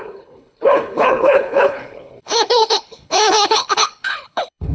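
A dog barking: a group of short barks, a second group, then higher rising-and-falling yelps that tail off in a few short whines. A low steady hum comes in near the end.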